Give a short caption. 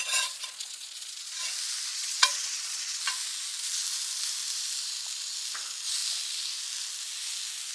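Egg frying on a cast-iron round griddle, with a metal spatula scraping and knocking on the iron as the egg is turned and folded.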